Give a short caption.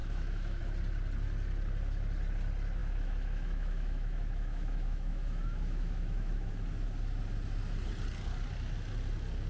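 A large engine idling nearby.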